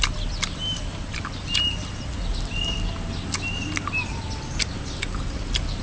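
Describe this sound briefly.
Close-up mouth sounds of someone eating a piece of cooked chicken.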